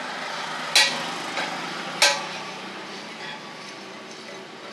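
Two sharp metallic clanks, one about a second in and another about a second later, each ringing briefly, over a steady background noise. They are metal parts of an opened hermetic refrigerator compressor being knocked.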